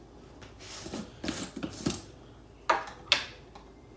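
Plastic screw-top lid being twisted off a large protein powder tub: a run of short scraping, rustling sounds, then two sharper clicks or knocks about three seconds in.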